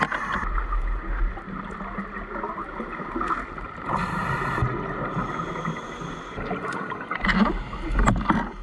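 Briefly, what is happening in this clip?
Muffled underwater sound from a camera in its housing: a scuba diver's regulator breathing and exhaled bubbles.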